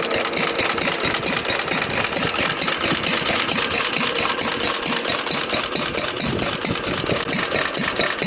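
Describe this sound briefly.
Lister single-cylinder stationary engine running steadily at idle, with a rapid, even beat of firing strokes.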